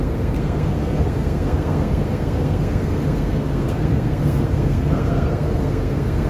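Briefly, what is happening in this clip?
Steady low drone of the KM Sabuk Nusantara 101's engines while the ship is under way, even in level throughout.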